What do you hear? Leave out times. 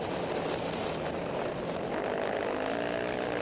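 Off-road racing motorcycle engine revving hard, its pitch climbing and dropping again and again as the rider works the throttle and gears over rough desert trail.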